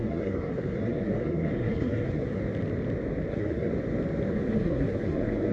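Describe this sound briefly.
Heavy wind rush on the microphone of a camera mounted on a vehicle travelling a road at speed.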